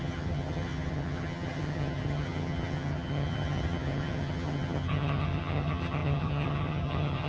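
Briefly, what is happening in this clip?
Low, steady engine rumble of motor yachts under way.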